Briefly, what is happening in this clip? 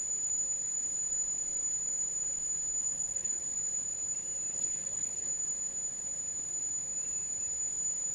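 Marantz PMD520 three-head cassette deck's auto-bias calibration tones.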